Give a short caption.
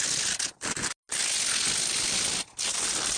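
A 60-grit sanding disc rubbed by hand over the rusty metal tubes of an ATV rack: rasping sandpaper strokes, sped up and chopped into short pieces with abrupt cuts and brief gaps.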